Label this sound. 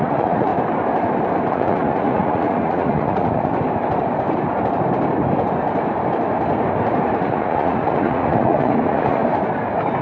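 train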